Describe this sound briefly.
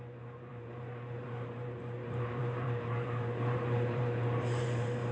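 Steady hum of a small electric fan running.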